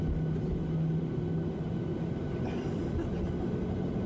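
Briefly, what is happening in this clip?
Cabin noise of a Boeing 737-800 rolling slowly on the runway, heard from a window seat over the wing: a steady rumble with the hum of its CFM56-7B engines at low thrust.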